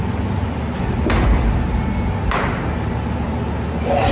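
Two sharp slams about a second apart, then a steady rushing noise that comes up near the end.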